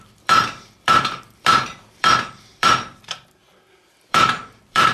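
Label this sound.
hammer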